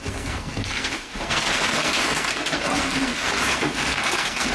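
Tissue paper and a cardboard box rustling and crinkling as a bulky knitted scarf is pulled out of the box. It turns loud and busy about one and a half seconds in.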